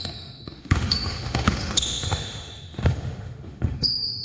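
A basketball bouncing on a hardwood gym floor, about five irregular dribbles, with basketball shoes giving high squeaks on the floor three times.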